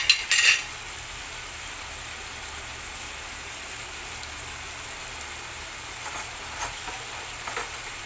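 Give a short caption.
Ground pork, potatoes and bell peppers simmering in a pan over a gas flame: a steady sizzling hiss.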